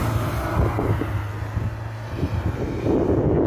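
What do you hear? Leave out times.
Lada Niva engine running as the car ploughs through deep snow, its revs changing, with wind gusting on the microphone.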